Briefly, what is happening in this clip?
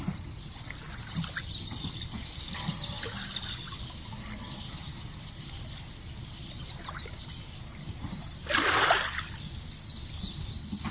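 Shallow lake water trickling and splashing around a wading marabou stork.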